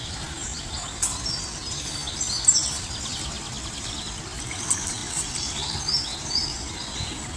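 Small birds chirping and twittering on and off over a steady low rumble of outdoor background noise, with one sharp click about two seconds in.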